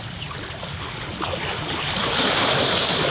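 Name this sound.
surf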